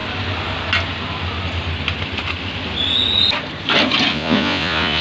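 Steady rushing noise of a gas burner under a large cooking pot, with a sharp click about a second in. From about four seconds in, a ladle stirs and scrapes thick chicken masala in the metal pot.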